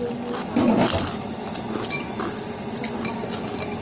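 Metal spoons tapping and clinking against ceramic soup bowls in light, scattered ticks, with a louder eating noise about a second in while a chicken foot is being gnawed.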